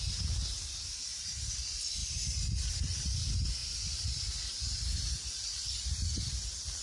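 Wind buffeting the microphone in uneven low rumbles that swell a few times, over a steady high hiss.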